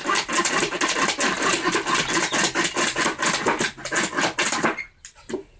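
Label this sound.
dog drinking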